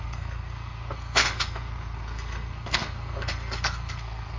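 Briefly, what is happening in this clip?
Tractor diesel engine running steadily at idle while it powers a forestry trailer crane, with scattered clacks and knocks from the grapple and logs.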